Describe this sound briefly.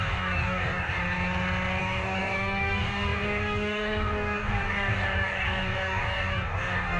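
Racing kart engine heard from on board, running hard throughout. Its pitch dips briefly and climbs again several times as the kart lifts for each turn of the oval and accelerates out onto the straight.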